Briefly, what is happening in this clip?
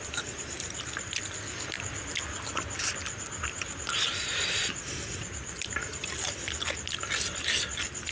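Close-up eating sounds of fish head curry and rice: wet chewing and mouth clicks, with fingers squelching through the rice and curry and working at the fish head on the plate. Sharp clicks are scattered throughout.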